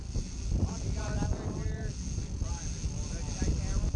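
Steady low rumble of wind on the microphone and the sportfishing boat's engines, with crew voices calling out about a second in and again near the three-second mark.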